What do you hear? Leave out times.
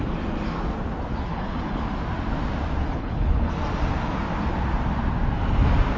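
City street ambience.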